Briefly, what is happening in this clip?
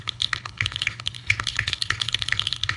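Steady, fast typing on a Mode Envoy keyboard (polycarbonate case, carbon-fibre plate, no foam) with stock factory-lubed Gateron Summertime switches and GMK Foundation keycaps: a dense stream of key clacks and bottom-outs, with no spring ping or crunch to the owner's ear.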